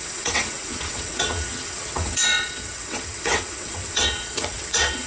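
A metal spoon stirring sour cream sauce with fried carrots and onions in a frying pan, scraping and knocking against the pan about once a second, some knocks ringing briefly, over a faint steady sizzle from the pan.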